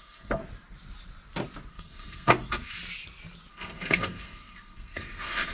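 Iron door of a charcoal oven being unlatched and swung open, with a few sharp metal clicks and knocks, the loudest about two and a half seconds in, then a metal pan scraping as it is set onto the grate inside.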